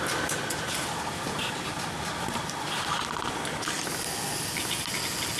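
A kitten's paws and claws scuffing and scratching on carpet and a hand as it plays: quiet scattered patters and soft clicks, with a quick run of clicks a little past halfway and a few sharper ticks near the end.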